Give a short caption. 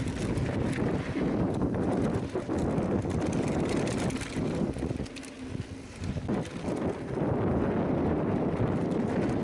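Mountain bike riding downhill on a trail: a steady rush of wind on the microphone mixed with tyre noise and frequent rattles and knocks from the bike over rough ground, starting suddenly as the ride gets under way.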